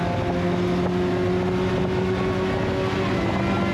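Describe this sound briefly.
Mazda Miata race car's four-cylinder engine heard from inside the cockpit, running hard on track.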